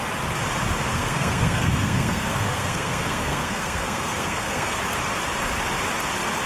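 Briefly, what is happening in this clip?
Heavy rain pouring down steadily.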